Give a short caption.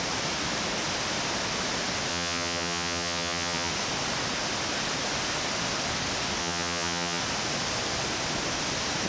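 Iguazu Falls: the steady, loud rush of a huge volume of water plunging into a mist-filled gorge, an even wash of noise with no breaks.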